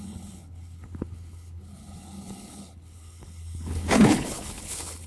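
Spectacled cobra hissing, with a loud, forceful hiss about four seconds in as it lunges, after quieter breathy hissing.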